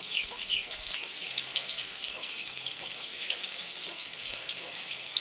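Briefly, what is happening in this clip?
Steady rain hissing on the ground and puddles.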